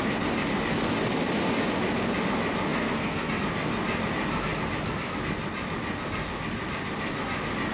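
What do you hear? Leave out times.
A classic Mini's A-series four-cylinder engine being cranked by its starter motor without catching.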